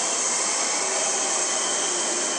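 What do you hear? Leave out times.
Madrid Metro 3400-series electric trains: the traction motors whine in several rising tones as one train accelerates out of the station.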